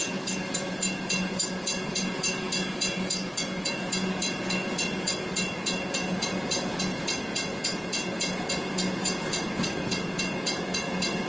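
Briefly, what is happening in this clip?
Train of empty rock hoppers and gondolas rolling past, with a steady rumble of wheels and clacking cars. Over it a grade-crossing mechanical bell rings rapidly and evenly.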